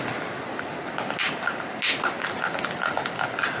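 Plastic pump dispenser on a skincare cream bottle clicking as it is pressed to dispense cream into a palm: a string of small sharp clicks, the loudest two about a second and two seconds in.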